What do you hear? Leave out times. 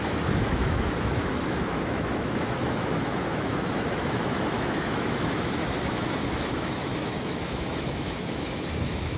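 Waterfall: creek water rushing over worn limestone ledges into a pool, a steady, loud rush.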